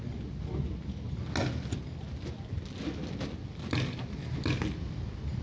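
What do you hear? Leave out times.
Paintball markers firing: irregular sharp pops, some single and some in quick strings of several shots.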